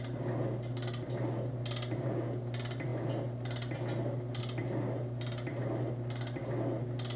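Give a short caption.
Ammco 7-inch metal shaper taking a roughing cut.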